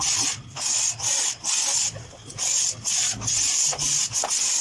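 A steel sheet's surface being rubbed or scrubbed by hand in repeated back-and-forth strokes, about nine scratchy strokes at roughly two a second.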